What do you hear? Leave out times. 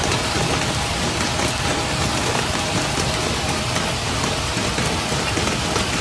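Steady rain falling on a tent.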